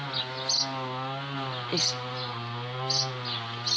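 A steady low buzzing drone whose pitch wavers slightly, typical of a large flying insect such as a bumblebee hovering close to the microphone. A single short spoken word comes about halfway through.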